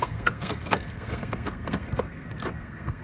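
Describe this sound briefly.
Scattered light clicks, taps and scrapes of a radio-controlled speedboat being handled on its metal stand, fingers working the metal rudder and trim-tab hardware at the stern, over a low steady rumble.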